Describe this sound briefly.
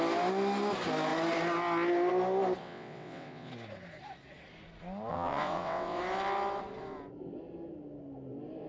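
Rally car engines accelerating hard through the gears as cars pass on the asphalt stage, the pitch climbing and dropping with each shift.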